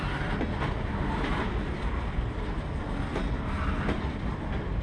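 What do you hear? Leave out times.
Freight train's flatcars rolling past: a steady rumble of steel wheels on rail.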